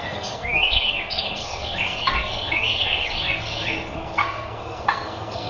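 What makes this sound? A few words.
wild turkey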